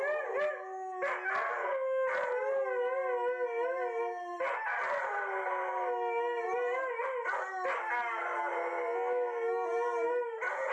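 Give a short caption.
Two Brittany dogs howling together in long, wavering, overlapping howls.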